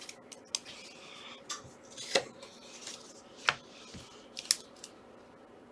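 Trading cards being handled and set down on a table mat: a few light, sharp clicks and soft card-on-card sounds, a second or so apart.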